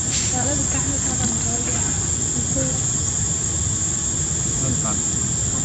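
Steady high-pitched insect drone, unbroken throughout, over a constant low rumble.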